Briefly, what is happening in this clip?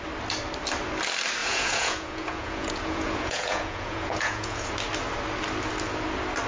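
Cordless ratchet running in short bursts as it spins out engine valve-cover bolts, with many sharp metallic clicks and clinks of the socket and loosened bolts in between.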